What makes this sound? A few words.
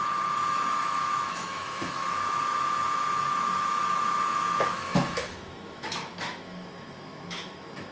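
drill press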